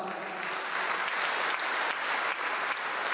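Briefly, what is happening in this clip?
An audience applauding, a steady clapping of many hands.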